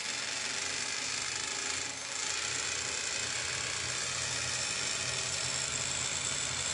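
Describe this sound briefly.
Electric drill boring into ceramic wall tile.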